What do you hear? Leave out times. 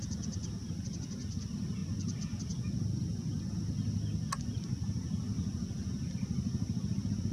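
Steady low outdoor rumble with a faint high hiss, and a few faint brief chirps and clicks.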